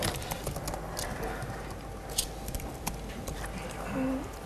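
Irregular clicks of keys being typed on a laptop keyboard, with a brief low murmur of a voice about four seconds in.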